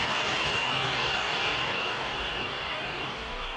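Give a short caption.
Raildox class 185 (Bombardier Traxx) electric locomotive passing at speed.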